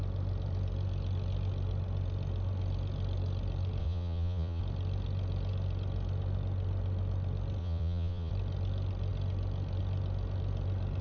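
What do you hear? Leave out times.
Old farm tractor's engine running at a steady speed while driving, heard from right beside its upright exhaust stack and muffler: an even, unchanging low drone.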